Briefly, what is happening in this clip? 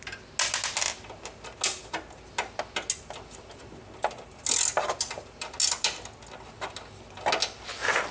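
Hand ratchet undoing small bolts under a drinking fountain's sheet-metal base plate: scattered clicks and scrapes.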